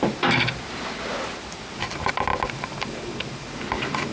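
Scattered handling noises: a short rustling burst about half a second in, a quick run of clicks and knocks around two and a half seconds in, and a single click near the end.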